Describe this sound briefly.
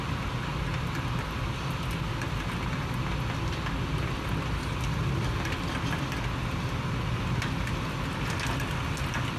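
Heavy rain falling steadily, with scattered sharp ticks of drops striking close by.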